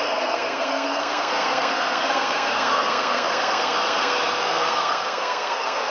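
Tatra 815 trial truck's engine working hard under heavy load as the truck crawls through deep mud, its pitch rising slowly and falling again near the end, with a faint high whine over it.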